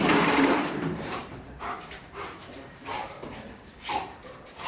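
German shepherd barking: a long, loud bark at the start, then shorter barks about a second apart.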